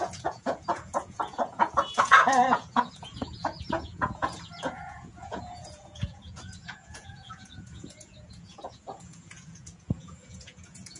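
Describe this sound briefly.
Chickens clucking, with a rooster crowing.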